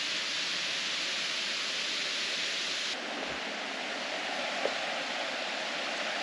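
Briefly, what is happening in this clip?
Waterfall pouring steadily, a constant loud rushing hiss. The sound changes abruptly several times.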